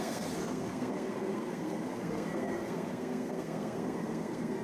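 Steady running noise inside an Otis Autotronic traction elevator cab as the car travels down the hoistway.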